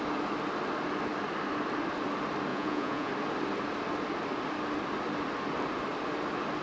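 Steady background noise with a faint low hum underneath, even and unchanging, with no speech.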